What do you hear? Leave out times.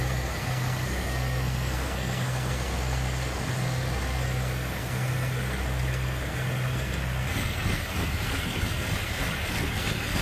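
Fishing boat's inboard diesel engines running steadily, with a slow, even low throb.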